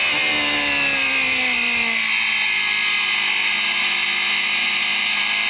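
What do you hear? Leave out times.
Engine of a historic Grand Prix open-wheel race car at racing speed, heard from on board.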